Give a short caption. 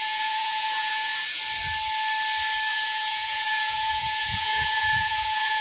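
Handheld electric paint spray gun running and spraying paint: a steady high whine from its motor over a constant hiss of air and atomised paint.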